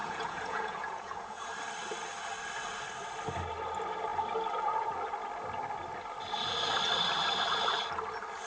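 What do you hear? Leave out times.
Scuba diver breathing through a regulator underwater.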